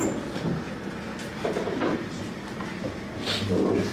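Room noise in a pause between talks: scattered knocks and handling sounds, with a sharp knock about two seconds in and a louder low rumble of movement near the end.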